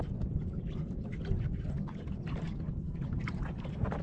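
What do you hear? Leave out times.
Steady low rumble of wind and water against a small outrigger boat at sea, with a few faint knocks scattered through it.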